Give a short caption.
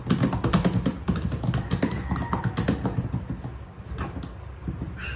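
Typing on an HP ProBook laptop's keyboard: a quick, irregular run of key clicks broken by brief pauses.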